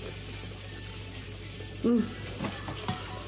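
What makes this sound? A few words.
cutlery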